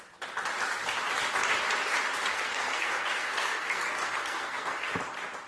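Audience applauding. The applause starts about half a second in and dies away near the end.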